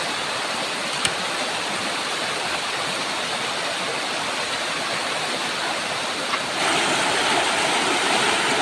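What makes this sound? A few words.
river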